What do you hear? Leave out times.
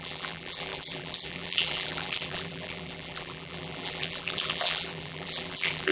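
Water splashing and dripping in a shallow tub as pet hedgehogs are bathed by hand: irregular small splashes and plinking drips throughout.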